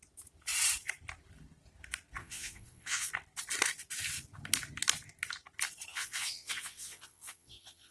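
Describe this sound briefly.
A sheet of paper rustling and crinkling in the hands as it is wrapped around an egg roll.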